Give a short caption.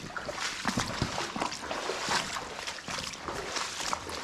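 Footsteps in waders sloshing through shallow water and silt, a continuous run of irregular splashes.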